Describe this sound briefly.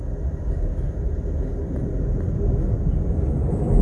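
Amtrak passenger train running at speed, heard from inside a passenger car: a steady low rumble of wheels on the rails.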